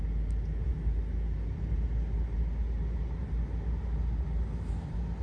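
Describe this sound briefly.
Road and engine noise inside a moving car's cabin: a steady low rumble, with a few faint clicks here and there.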